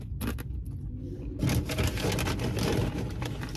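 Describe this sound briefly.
Tortilla chips crunching and crackling: a few sharp clicks.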